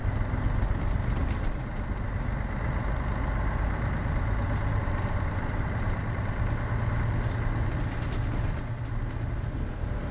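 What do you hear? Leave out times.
Mitsubishi Fuso Aero Star city bus (KL-MP37JK) heard from inside the passenger cabin: its diesel engine runs steadily, with road and body noise.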